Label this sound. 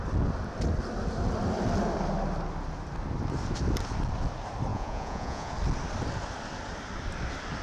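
road traffic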